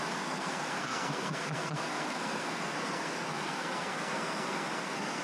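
Steady rush of a mountain creek's flowing water, with a few short sharp sounds about a second and a half to one and a half seconds in.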